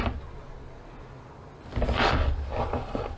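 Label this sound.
plastic hose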